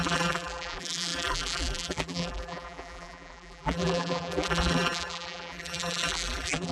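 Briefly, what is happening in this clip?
Lidl Skyshot tube fireworks going off one after another: a series of sharp bangs.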